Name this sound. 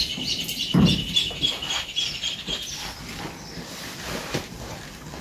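chirping animal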